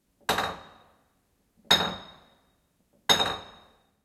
Raw sound of a bowl hitting the kitchen countertop. Various takes captured in a middle size kitchen (some reverb) with zoom H4n. Normalized/render in Reaper.